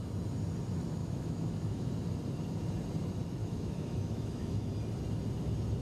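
Steady cabin noise of a jet airliner on descent with flaps extended: jet engine and airflow rush over a low, even drone.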